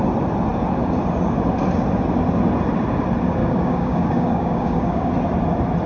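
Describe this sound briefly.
Steady running noise inside a carriage of an SMRT MOVIA R151 metro train travelling underground between stations: the rumble of wheels on rail with a low, even hum underneath.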